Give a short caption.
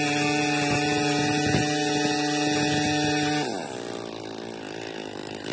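A small engine running steadily at speed, its pitch sagging and recovering several times.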